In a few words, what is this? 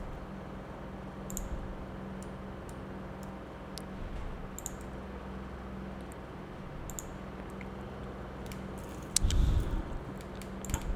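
mouse and keyboard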